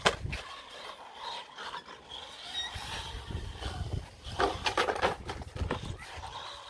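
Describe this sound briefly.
Small brushed-motor RC short-course truck (Feiyue FY01 Fighter) driving on skatepark concrete.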